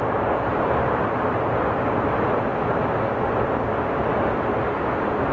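Loaded open freight wagons of a long freight train rolling past: a steady, even noise of steel wheels running on the rails.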